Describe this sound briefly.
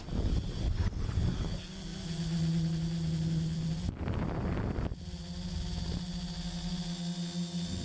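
A multirotor drone's electric motors and propellers humming steadily, heard from the camera on board.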